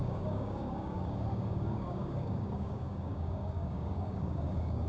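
Steady low rumble of a vehicle moving slowly, heard from inside its cabin, with the voices of people outside mixed in.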